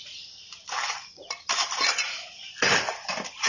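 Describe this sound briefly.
Irregular gritty scrapes and small clinks of cement mortar and stone chips being worked and packed by hand into a hole in a concrete floor.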